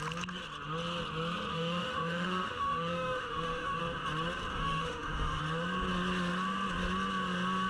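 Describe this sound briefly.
Two-stroke engine of a 1979 Arctic Cat Jag 3000 snowmobile racing at high revs. The pitch climbs and falls back again and again as the throttle is worked through the course, over a rough low rumble.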